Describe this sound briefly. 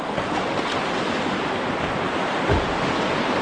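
Whitewater rapids rushing and splashing around a kayak, heard close up from the boat.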